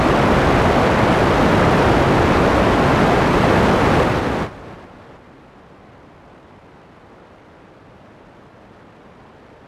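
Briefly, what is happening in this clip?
Loud static hiss from an unrecorded stretch of videotape playing back as snow.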